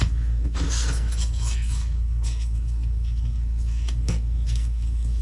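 Steady low hum with a few faint, light clicks and scrapes scattered through it, like small objects being handled.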